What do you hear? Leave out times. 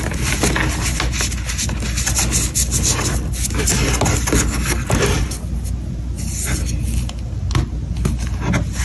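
Soft reformed cornstarch chunks being crushed and crumbled by hand: faint, continuous soft crunching and crackling.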